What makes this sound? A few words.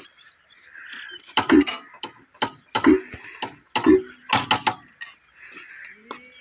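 engine handling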